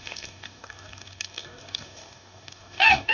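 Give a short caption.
Capuchin monkey chewing and smacking its lips and tongue on a mouthful of banana, with small wet clicks.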